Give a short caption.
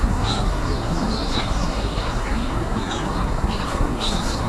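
Wild songbirds chirping.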